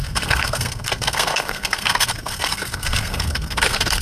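Fast, irregular clicking and clattering of hands working parts and wiring on a motorcycle's front end, sped up in a time-lapse, over a low steady rumble.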